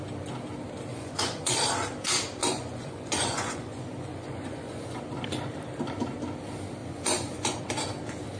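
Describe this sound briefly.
A spatula scraping and knocking against a metal kadhai as chopped almonds are stirred and roasted in a little oil.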